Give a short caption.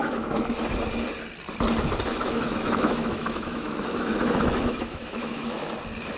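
YT Jeffsy full-suspension mountain bike ridden fast down a very dry, hard-packed dirt trail: tyres rolling and skittering over the ground, with frequent rattling knocks from the bike over bumps.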